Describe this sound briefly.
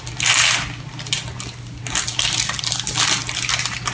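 A small wrapper crinkling as it is handled, in irregular crackles.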